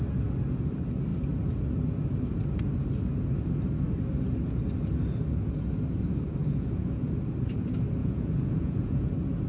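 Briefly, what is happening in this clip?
Steady low roar of an Airbus A330-300's twin engines and airflow heard inside the cabin at a window seat over the wing during the climb-out.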